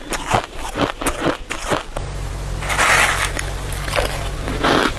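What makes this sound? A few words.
ice chewing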